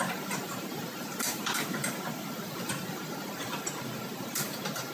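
Laptop keyboard keys and touchpad button clicking about eight times, sparse and irregular, with two louder clicks about one and a half seconds in and near the end, as text is selected, copied and pasted.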